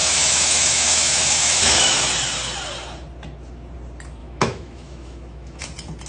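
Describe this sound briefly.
Small electric blender whirring as it grinds dry rice into flour.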